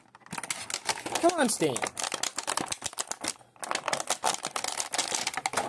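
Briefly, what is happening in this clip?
Stiff clear plastic blister packaging crackling and clicking rapidly as a figure is worked out of it by hand, in spells broken by brief pauses.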